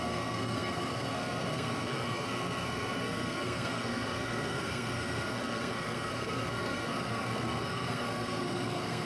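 CNC vertical machining center spiral-milling heat-treated 4340 alloy steel with a 3/8 carbide ball end mill, cutting dry on a semi-finishing pass. The spindle and cut make a steady machining drone with a constant whine.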